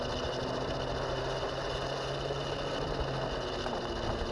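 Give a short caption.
Racing go-kart engine running at speed, heard from on board. Its pitch climbs and drops several times as the kart accelerates and slows around the track, over a steady rushing noise.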